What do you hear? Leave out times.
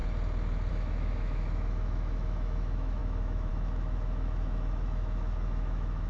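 Truck engine idling steadily: a constant low rumble with a steady whine over it.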